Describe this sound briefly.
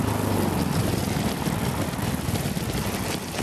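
Tecumseh HM100 10 HP single-cylinder four-stroke go-kart engine running through a homemade pipe and muffler exhaust while the kart is driven.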